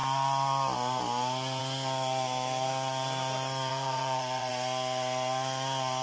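Two-stroke chainsaw engine running at a steady speed, its bar not in the wood, with a brief dip in pitch about half a second in.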